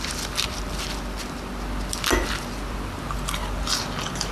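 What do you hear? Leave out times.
Scattered crisp crunches and clicks at an irregular pace, a few louder than the rest, over a faint steady low hum.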